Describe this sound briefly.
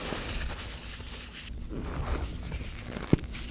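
Hands squeezing and crushing re-formed gym chalk in a bowl of cornstarch.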